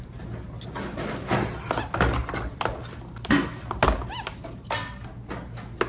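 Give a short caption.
Irregular soft clicks and smacks with some rustling, from a capuchin monkey cuddling and grooming another capuchin on a bed.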